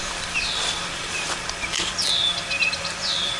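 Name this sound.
bird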